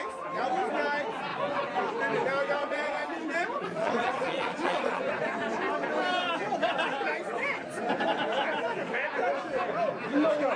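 Crowd of many voices talking and calling out over each other, an audience reacting to a battle-rap punchline.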